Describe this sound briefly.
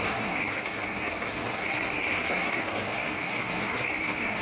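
Hailstorm pelting a wooden deck: a steady hiss of heavy rain with many small sharp ticks of hailstones striking.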